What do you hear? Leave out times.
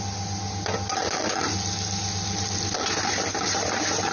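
A spoon stirring garlic and ginger paste frying in oil in a pan, scraping and clinking against the pan, over a steady hiss and low hum.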